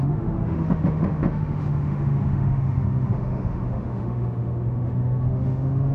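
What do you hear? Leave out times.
BMW M240i's B58 turbocharged straight-six with a Scorpion resonator and particulate-filter delete exhaust, heard from inside the cabin at low revs. The engine note rises and falls a few times with light throttle.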